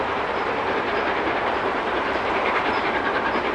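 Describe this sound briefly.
Steam locomotive 60163 Tornado, a three-cylinder Peppercorn A1 Pacific, working hard up a steep climb with a passenger train: a steady, unbroken roar of exhaust and train noise.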